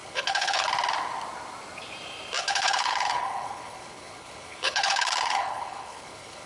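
Sandhill cranes giving their rolling, rattling bugle call three times, each call under a second long and about two seconds apart.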